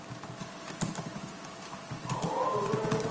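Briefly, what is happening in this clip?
Typing on a computer keyboard: quiet, irregular key clicks.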